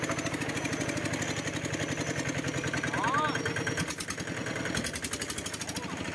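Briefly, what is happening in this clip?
Kubota ER65 single-cylinder diesel engine running steadily.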